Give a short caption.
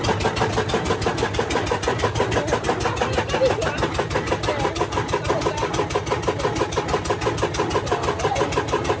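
Engine of a palm-fruit milling machine running steadily with a rapid, even pulsing beat.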